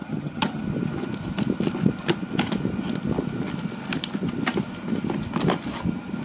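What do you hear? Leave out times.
Parcel being unpacked by hand: plastic wrapping and a cardboard carton rustling and crackling, with many scattered clicks and taps.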